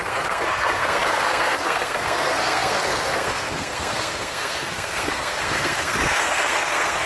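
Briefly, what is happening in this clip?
Skis sliding and scraping over packed, groomed snow in a steady hiss that swells and eases.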